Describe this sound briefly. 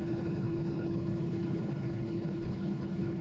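Boeing 777-300ER's GE90-115B turbofan engines running steadily at climb thrust just after takeoff, heard inside the cabin beside the wing: a constant loud drone with one steady hum note over it.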